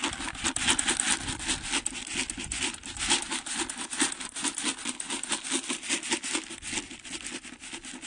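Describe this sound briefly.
Sheep feed pellets (ewe nuts) rattling and sliding out of a plastic bucket as they are poured and scattered onto grass: a dense, irregular patter of small clicks.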